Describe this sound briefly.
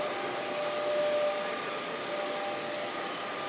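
Gauge 1 (1:32) model locomotives running along the track.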